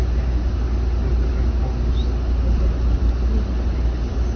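Steady low rumble inside an Amtrak Superliner passenger car as the train rolls along the track, backing up.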